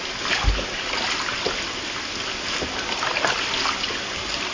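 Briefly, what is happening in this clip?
Water sloshing and trickling in a plastic basin as hands rub and lift handfuls of small salted dried fish, rinsing the salt out, with water dripping back off the fish.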